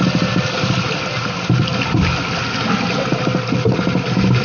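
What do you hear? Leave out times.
Sailing yacht under way in choppy water: a steady wash of water along the hull, broken by frequent irregular low thumps and slaps.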